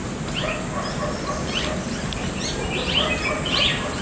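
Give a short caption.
Many birds calling at once: a dense, continuous run of short, high chirps and calls, with lower calls underneath.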